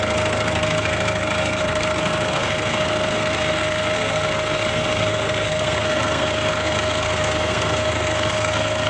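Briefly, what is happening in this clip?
Vertical milling machine running a two-flute high-speed-steel end mill that is cutting a slot in a steel block: a steady machine sound with one constant whine over the noise of the cut.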